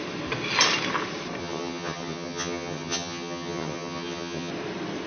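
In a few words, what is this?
stirring pot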